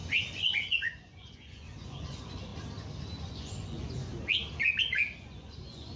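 Caged red-whiskered bulbul singing two short, loud phrases of quick whistled notes, the first about half a second in and the second about four and a half seconds in.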